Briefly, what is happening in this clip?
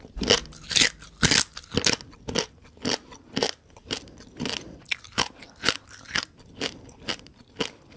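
Close-miked crunching and chewing of whole crispy fried rice-field crabs, the shells cracking between the teeth.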